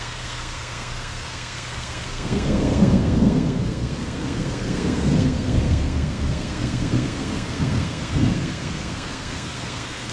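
Thunder rumbling over steady rain: a low rumble builds about two and a half seconds in, swells several times and dies away near the end.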